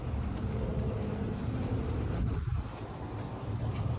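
A steady low mechanical hum, with a single low thump about two and a half seconds in.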